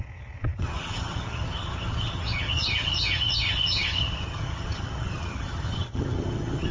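Steady workshop room noise with a low hum, starting about half a second in after two short clicks. In the middle a bird gives a quick run of repeated, falling chirps for about a second and a half.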